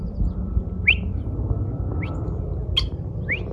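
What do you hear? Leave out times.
Birds calling in short, quick rising whistled chirps, spaced irregularly.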